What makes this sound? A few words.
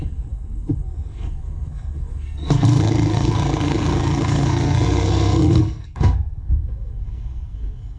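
cordless drill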